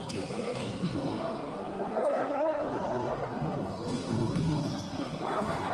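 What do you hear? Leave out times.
Basketball dribbling on a hardwood gym floor, with running footsteps, short high sneaker squeaks and players' shouts, all echoing in a large hall.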